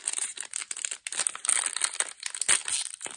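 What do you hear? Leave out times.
Foil wrapper of a Magic: The Gathering draft booster pack crinkling and tearing as it is ripped open by hand.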